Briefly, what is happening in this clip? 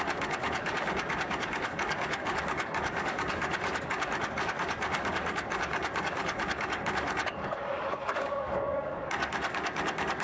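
Axial component insertion machine running at speed: a fast, steady mechanical clatter of its insertion head and component tape feed.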